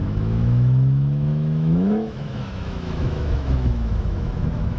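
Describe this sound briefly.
Ford Bronco Raptor's twin-turbo V6 through an AWE SwitchPath 3-inch catback exhaust with an X-pipe and no resonators, revved again and again.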